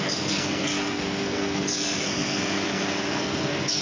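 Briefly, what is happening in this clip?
Plywood double sizer machine running: a loud, steady mechanical din of saw and conveyor motors with a constant hum, the high hiss on top brightening and fading a few times.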